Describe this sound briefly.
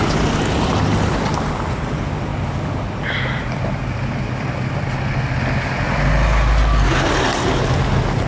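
Off-road 4x4s, among them a Mitsubishi Pajero and a Toyota Hilux pickup, driving slowly past one after another on a gravel track, their engines running low and steady.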